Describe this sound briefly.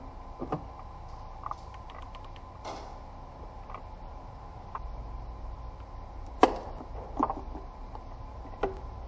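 Scattered clicks, knocks and rattles of hands working on plastic engine-bay parts, such as the intake hose and air filter housing being unclipped and moved, over a steady low hum.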